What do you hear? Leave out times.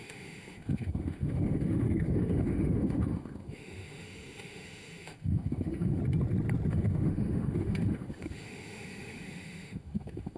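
Scuba diver breathing through a regulator, heard underwater.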